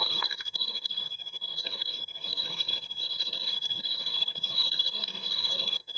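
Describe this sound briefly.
Night-time chorus of calling insects.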